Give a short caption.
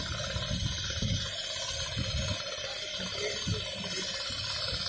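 Richpeace automatic non-stop sewing machine running and stitching through quilted material.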